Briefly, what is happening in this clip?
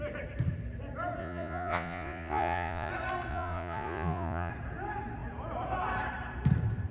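Players' shouts echoing in a large indoor turf hall.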